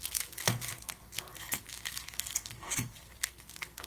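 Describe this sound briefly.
Dog chewing and worrying a plush toy.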